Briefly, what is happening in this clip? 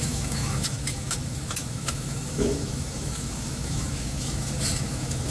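Food sizzling on a steel teppanyaki griddle, over a steady low hum. The chef's metal spatula scrapes and clicks against the flat-top at irregular moments throughout.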